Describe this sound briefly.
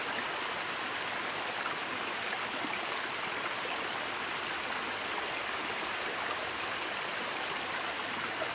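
Small mountain creek cascading in thin streams over mossy rocks: a steady rush and splash of running water.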